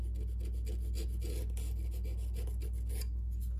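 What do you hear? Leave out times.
Thin metal pick scraping and rubbing along the edge of a Samsung Galaxy Note 9's opened frame, an irregular scratching with a few small clicks, over a steady low hum.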